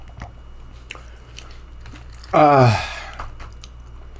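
A man chewing a mouthful of pizza and fried chicken, with small wet mouth clicks. About two and a half seconds in comes one short, loud vocal groan that falls in pitch.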